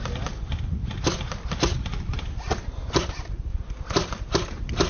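Airsoft gun firing a string of single shots: sharp cracks at irregular intervals, roughly two a second.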